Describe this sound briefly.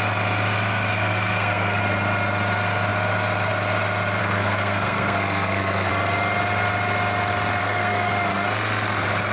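Stump grinder's 44 hp Kubota diesel engine running hard while the cutter wheel grinds into a stump and throws wood chips.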